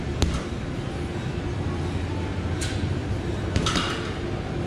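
Boxing gloves striking a hanging heavy bag: a sharp smack about half a second in and another near the end, with two short hissing sounds between, over a steady low hum.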